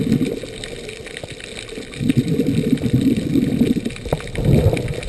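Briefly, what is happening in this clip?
Scuba diver breathing through a regulator underwater.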